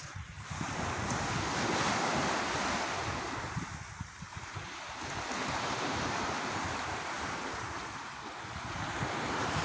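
Small sea waves breaking and washing up a pebble beach, swelling and ebbing about every four seconds, with wind buffeting the microphone.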